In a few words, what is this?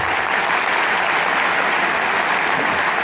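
applause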